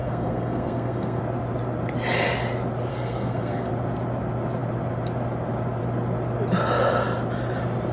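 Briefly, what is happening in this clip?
A man breathing hard while doing push-ups.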